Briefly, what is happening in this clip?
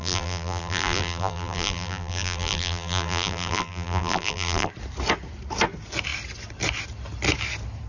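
Kitchen knife cutting vegetables on a cutting board, celeriac on wood and onion on plastic.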